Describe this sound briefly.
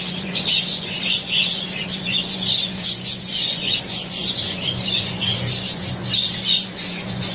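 A large colony of budgerigars chattering together: a dense, continuous mass of warbling chirps from many birds at once over a steady low hum.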